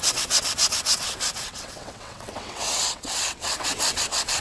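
Sanding block rubbed over a wooden board in quick back-and-forth strokes, several a second, wearing down the raised ridge at the edge of a dried photo transfer so it blends into the wood. The strokes ease off about two seconds in and pick up again about three seconds in.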